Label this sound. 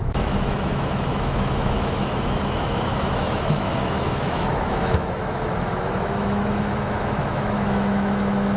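bulldozer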